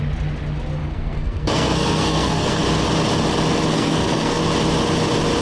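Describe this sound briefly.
Twin radial engines of a Grumman F7F Tigercat running on the runway, heard from outside as a low steady drone.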